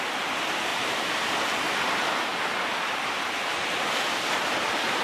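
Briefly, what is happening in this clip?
Rough waves breaking and washing up a sand beach, with wind buffeting the microphone; the loud rush of surf swells and eases.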